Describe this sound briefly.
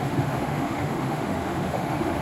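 A shallow stream spilling over rocks in a small cascade: a steady, even rush and splash of water.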